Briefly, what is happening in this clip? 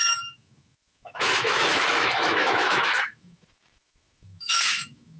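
Ice cubes being handled and dropped into a glass mixing glass.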